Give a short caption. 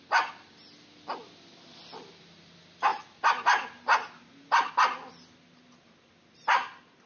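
A dog barking repeatedly: about two dozen short barks at irregular intervals, often in quick twos and threes.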